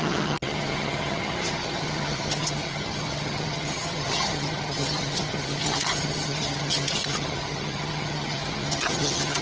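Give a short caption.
A steady low mechanical hum, with scattered metallic clicks and clinks of tools and parts being handled in a car's engine bay.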